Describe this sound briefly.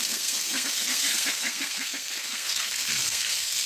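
A jet of water from a hose spraying onto a farm trailer's metal bed and sides: a steady hiss with splashing and splatter as it is rinsed clean of manure.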